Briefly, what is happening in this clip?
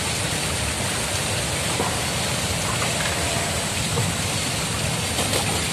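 Steady, even rush of a small river's flowing water, with a few faint ticks.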